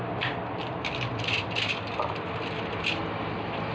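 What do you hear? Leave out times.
Raw, oiled chicken thighs handled and turned over by hand on an aluminium-foil-lined tray: irregular crinkles and clicks of the foil, over a steady low hum.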